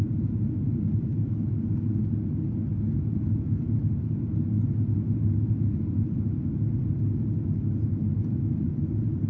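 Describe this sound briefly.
Steady cabin noise of a Boeing 777-200ER in flight, heard from inside the cabin at a window seat: a low, even rumble of engines and airflow.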